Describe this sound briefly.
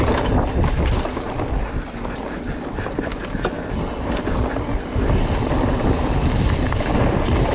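Wind buffeting the microphone over tyres rolling on a dirt singletrack as a Commencal hardtail mountain bike descends.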